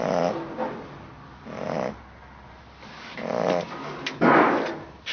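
Cane Corso puppy snoring in its sleep: four snores, one on each breath, the loudest about two-thirds of the way in.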